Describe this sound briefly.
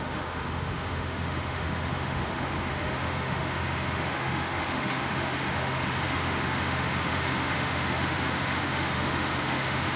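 John Deere 9450RT track tractor pulling a tillage implement through standing sweet clover.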